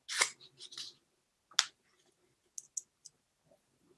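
A few faint, short clicks and rustles close to the microphone, about five in all, the first and the one near the middle the loudest.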